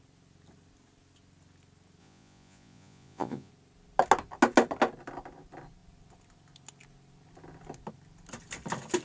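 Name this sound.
fishing gear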